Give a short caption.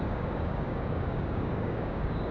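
Steady rush of river water running through a rocky gorge, with a few faint, brief high chirps on top.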